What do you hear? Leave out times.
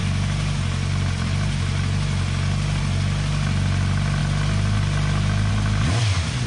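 Suzuki GSX-S1000's inline-four engine idling steadily through a Bodis GPC-RSII slip-on exhaust.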